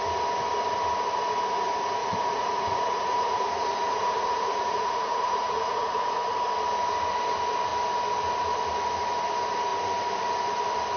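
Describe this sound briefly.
Hot-air blower running steadily with a high, constant whine, heating the back glass of a Sony Xperia 5 smartphone to soften the adhesive before it is pried off.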